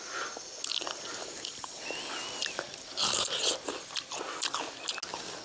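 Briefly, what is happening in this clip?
Crisp biting and chewing of peeled raw food, with repeated short crunches. Some bites are sharper and louder than others.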